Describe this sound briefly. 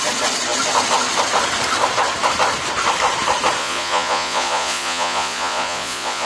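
Battery-powered Plarail Series 225 toy train running on plastic track: a steady electric motor whir with a quick run of small clicks as the wheels cross the track joints.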